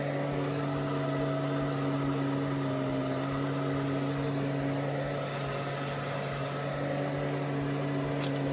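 Bobcat E10 mini excavator's diesel engine running steadily under hydraulic work as the boom and bucket dig into the pit. There are a few sharp knocks near the end.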